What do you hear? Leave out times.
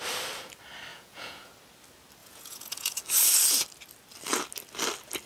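Close-miked eating sounds of Buldak spicy stir-fried noodles: several slurps of noodles with wet chewing and mouth clicks in between.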